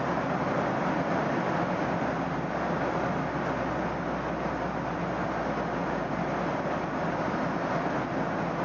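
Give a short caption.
Steady rush and hum of an airliner cabin in flight.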